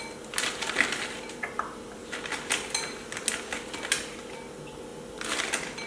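Almonds poured a few at a time from a plastic bag into a ceramic bowl, making scattered light clicks as the nuts land.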